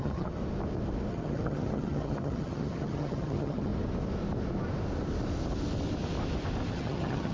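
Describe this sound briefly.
Speedboat outboard motor running at speed with a steady drone, under heavy wind buffeting on the microphone and the rush of water off the hull.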